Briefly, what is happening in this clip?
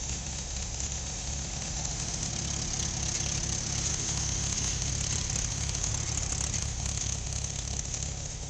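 Farm tractor engine idling steadily while the baler is hitched behind it.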